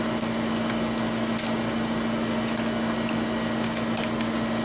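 Steady low electrical hum from lab equipment, with a few faint ticks over it.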